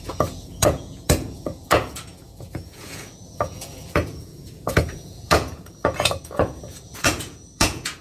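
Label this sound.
metal file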